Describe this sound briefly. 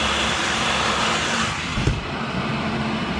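Heat gun blowing hot air steadily onto vinyl to soften it, a hiss over a low hum.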